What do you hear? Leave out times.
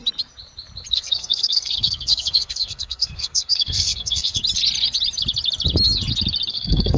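European goldfinch singing.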